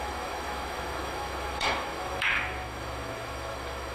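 Three-cushion billiards shot: a sharp click of the cue tip striking the cue ball, then about half a second later a louder, briefly ringing click as the cue ball hits an object ball.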